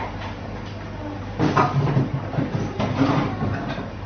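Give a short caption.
Kitchen handling sounds.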